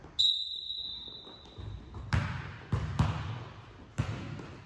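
Basketballs bouncing on a hardwood gym floor, five separate thuds in the second half. About half a second in, a sharp metallic clang that rings at one high pitch for nearly two seconds as it fades, the loudest sound.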